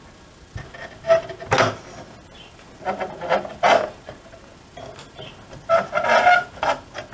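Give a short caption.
Irregular clicks, knocks and scraping of metal and plastic parts as the main circuit board of a VW RNS510 navigation radio is worked out of its metal chassis by hand, with a few sharper knocks among them.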